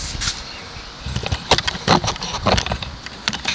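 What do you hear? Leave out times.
Handling noise from a camera being moved about and set down at floor level: irregular knocks, clatters and scrapes.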